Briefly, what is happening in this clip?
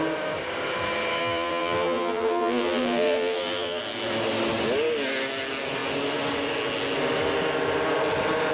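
Several VéloSoleX mopeds' small two-stroke engines buzzing at full throttle as they race past one after another, each engine's pitch rising and falling as it goes by.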